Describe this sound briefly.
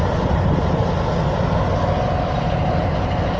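MÁV M62 diesel locomotive's two-stroke V12 diesel engine idling steadily while the locomotive stands still, with a thin steady whine over the low engine note.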